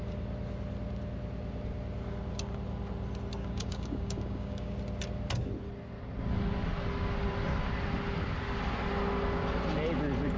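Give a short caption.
Strap ratchet being cranked in a quick run of clicks, over the steady idle of a rollback tow truck's engine.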